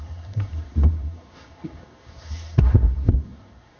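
Handling noise on a tabletop gooseneck microphone as it is grabbed and moved across the table: two bouts of deep thumping and rumbling with a few sharp clicks, one about half a second in and one near three seconds.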